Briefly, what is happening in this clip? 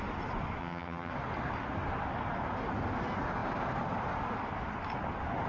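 Steady road-traffic noise from cars on the bridge's roadway, an unbroken wash of sound with no single vehicle standing out.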